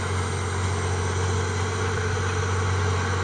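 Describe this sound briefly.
Valtra T151 tractor's 6.6-litre six-cylinder diesel engine running at a steady speed.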